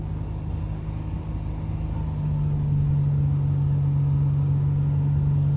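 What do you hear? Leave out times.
Nissan Skyline GT-R R33's RB26DETT twin-turbo straight-six idling steadily at a raised cold idle.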